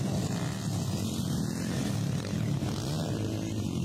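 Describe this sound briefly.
Several motocross dirt bikes racing on a dirt track, their engines revving and accelerating in a continuous loud drone, with the pitch rising and falling as the riders work the throttle.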